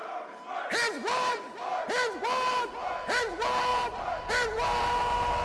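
A group of voices shouting a chant in unison, one call about every second. Each call swoops up into a held note, and the last few calls are held longer.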